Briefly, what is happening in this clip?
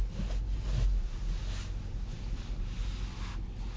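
Cabin sound of a Dodge Durango R/T's 5.7 Hemi V8 at low speed: a steady low rumble with tyre hiss on wet pavement.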